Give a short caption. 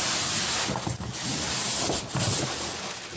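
Rustling and scraping of cardboard packaging as a box is opened by hand, with a few light knocks.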